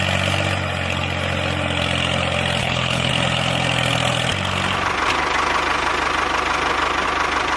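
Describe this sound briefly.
Tractor engine running steadily.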